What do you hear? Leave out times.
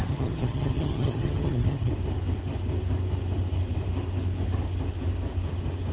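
Shinano Railway 115 series electric train running, heard from inside the carriage: a steady low rumble with the clickety-clack of wheels over rail joints.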